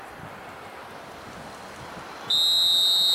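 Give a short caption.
Referee's whistle.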